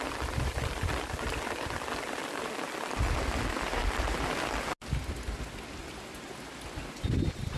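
Steady rain falling, with irregular low rumbles of wind on the microphone. It turns quieter after a brief break about four and a half seconds in.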